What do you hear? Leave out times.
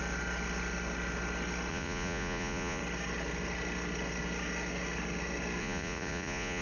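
Blueline Orion 100 vacuum pump and its electric drive motor running steadily, a continuous machine hum made of many steady tones with a hiss above them. It is pulling deep vacuum, about 9×10⁻³ mbar, on a flask of transmission oil.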